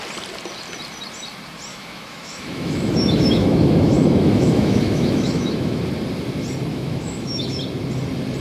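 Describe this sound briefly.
Small birds chirping in short repeated calls over a steady rush of running water.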